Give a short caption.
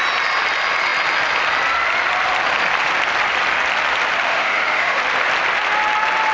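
A large audience applauding steadily, with scattered voices calling out over the clapping.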